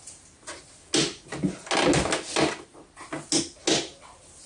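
Several sharp clicks and knocks from hands handling a computerised embroidery machine that has not powered on, with a cluster of them in the middle.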